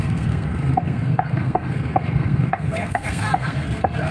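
Meat cleaver chopping roasted meat on a wooden chopping board: about eight quick strikes starting about a second in, each with a short ring.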